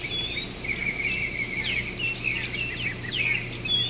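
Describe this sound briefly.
Morning bush ambience.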